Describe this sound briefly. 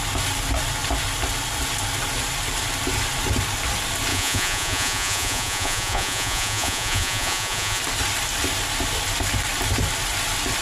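Diced corned beef, potatoes, carrots and onion sautéing in oil in a frying pan: a faint, steady sizzle. Wooden chopsticks stir the mix, knocking against the pan a few times.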